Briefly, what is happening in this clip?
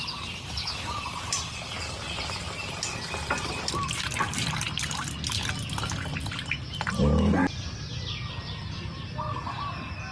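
Farmyard ambience around cattle: many small scattered wet clicks and drips, faint birdsong and a thin steady high whine.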